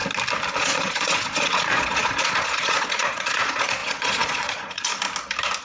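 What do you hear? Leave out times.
Plastic and cardboard packaging handled as an action figure is worked out of its box: a dense run of irregular clicks, crackles and rustles.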